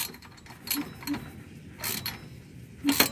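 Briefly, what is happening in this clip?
Rubber V-belt being worked around the pulleys under a riding mower, with a few irregular scrapes and knocks of belt and hand against the metal pulleys and frame.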